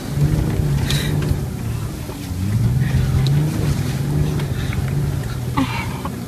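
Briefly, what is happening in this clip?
Toyota Land Cruiser V8 engine heard from inside the cabin while driving over sand dunes.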